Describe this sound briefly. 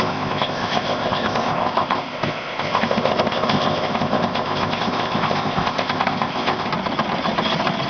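Caterpillar D6 crawler dozer's diesel engine running while its steel tracks clatter rapidly as it moves across the dirt.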